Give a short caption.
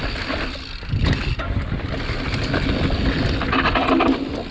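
Mountain bike riding fast down a dirt singletrack: tyres rolling and skidding over earth and roots, the bike rattling over bumps, with wind rushing over the camera microphone. A low steady buzz comes and goes several times.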